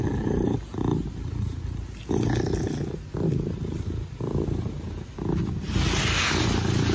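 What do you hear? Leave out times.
A Maine Coon cat purring close by: a low, pulsing rumble that keeps up throughout.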